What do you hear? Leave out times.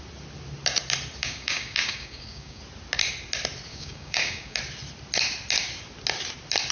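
Pressed eyeshadow being crushed and scraped in its compact with a utensil.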